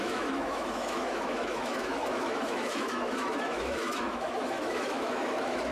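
Hundreds of cowbells hung on a moving parade float clanging and jangling together in a dense, steady, loud din.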